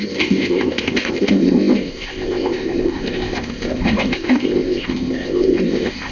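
Several domestic pigeons (fighting-pigeon breeds) cooing together in a loft: low, warbling coos that overlap continuously, with scattered short clicks.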